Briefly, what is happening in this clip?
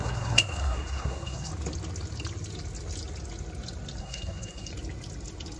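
Pot of mussel and chili broth bubbling at a boil, a steady low rumble with fine crackling that slowly grows quieter.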